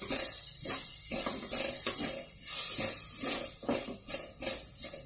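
Spiced onion-tomato masala sizzling in an earthen clay pot while a spatula stirs and scrapes through it in repeated strokes, about two a second.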